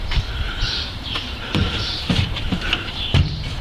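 Two sharp knocks on wood about a second and a half apart: footsteps stepping up onto a chicken coop's OSB floor.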